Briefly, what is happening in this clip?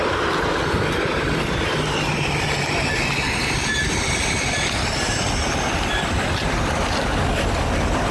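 Road traffic.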